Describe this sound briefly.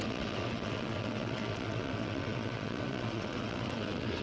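Gibson Air Sweep window air conditioner running: a steady rush of air and motor hum with a faint constant whine on top, swelling louder a few times.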